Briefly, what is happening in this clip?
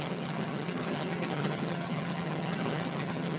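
Kubota M7840 tractor's diesel engine running steadily under load, driving a PTO slasher that is mowing grass as the tractor travels along a row at about 8 km/h.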